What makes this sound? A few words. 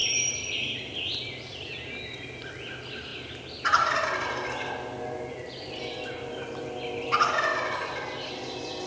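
wild turkey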